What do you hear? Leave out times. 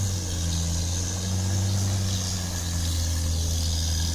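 Engine of a large tractor-mounted snowblower running steadily under load while the blower throws snow.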